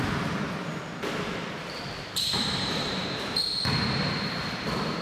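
A basketball bouncing on a wooden gym floor, with players' footfalls echoing in a large hall. A little before halfway come two sharp hits about a second apart, each followed by a high ring that slowly fades.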